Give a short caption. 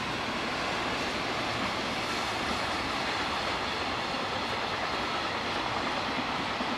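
A long JR Freight container train passing, hauled by an EF210 electric locomotive: the steady rolling noise of the wagons' wheels on the rails.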